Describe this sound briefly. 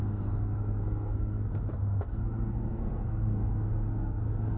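Toyota Vios NCP150's four-cylinder engine breathing through a Kakimoto GT Box Hyper Rev muffler, heard from inside the cabin while driving.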